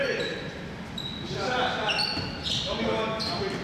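Pickup basketball on a hardwood gym floor: the ball bouncing and sneakers giving short, high squeaks as players cut, with players' voices, all echoing in the large gym.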